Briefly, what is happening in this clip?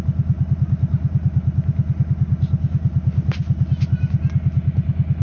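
Tractor engine idling steadily with a low, even throb.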